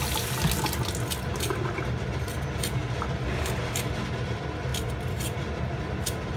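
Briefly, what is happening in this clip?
Water from a tap running and splashing into a stainless steel kitchen sink in short spells, with scattered small knocks and clicks of hands and utensils.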